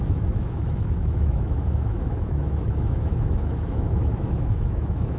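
Steady road and tyre noise inside a moving car's cabin on a wet highway: a continuous low rumble with a hiss from the tyres on the rain-soaked road.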